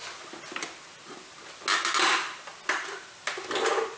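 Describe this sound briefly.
Kitchen items being handled on a countertop: a series of knocks and clatters.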